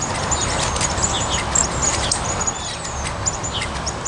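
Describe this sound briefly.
Several northern cardinals calling together.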